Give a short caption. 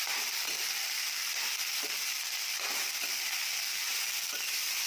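Rice being stir-fried with egg in a metal kadai: a steady sizzle, with the metal spatula scraping and clacking against the pan over and over.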